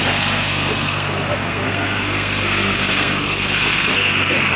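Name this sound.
tractor engine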